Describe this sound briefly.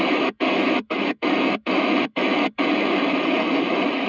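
CB radio receiver in FM mode giving a steady open-squelch static hiss, with no signal on the channel.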